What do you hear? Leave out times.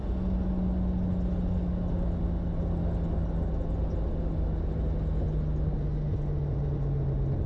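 Turbocharged 2JZ-GTE straight-six engine of a 1996 Lexus SC300, heard from inside the cabin, pulling hard through the gears of its CD009 six-speed.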